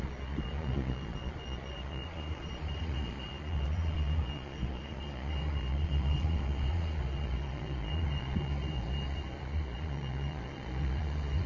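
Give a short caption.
Airport apron noise: a steady high-pitched whine over an uneven low rumble from running aircraft or ground equipment.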